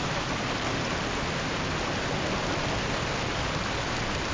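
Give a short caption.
Steady rain falling on a surface, an even hiss that does not change.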